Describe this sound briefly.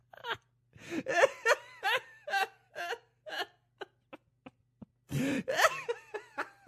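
A person laughing in repeated bursts, ending in a string of short, quick pulses.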